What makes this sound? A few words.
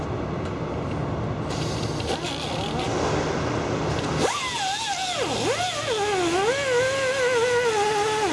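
angle grinder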